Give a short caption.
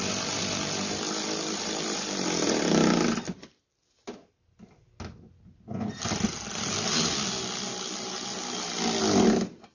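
Cordless electric ratchet running bolts in to tighten a wheel-well shield.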